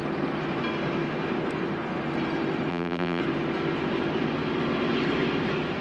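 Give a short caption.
Southern Railway 2-8-0 steam locomotive No. 630 working toward the camera, its exhaust a steady, dense rushing sound.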